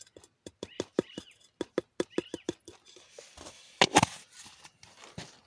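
Quick run of light knocks as a plastic jar is tapped against the rim of a small steel pot to shake powder out, about four or five taps a second. About three and a half seconds in comes a louder clatter as the jar and its lid are handled.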